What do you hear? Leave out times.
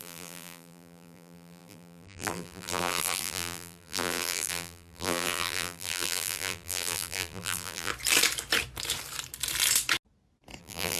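Hands squeezing, stretching and pressing slime, giving dense crackling and squishing in bursts that change with each clip.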